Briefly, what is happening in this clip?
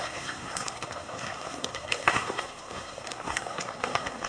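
Pork, squash and green beans boiling in stock and black bean sauce in a pan, bubbling and sizzling as a spatula stirs them, with a few sharp clicks of the spatula against the pan.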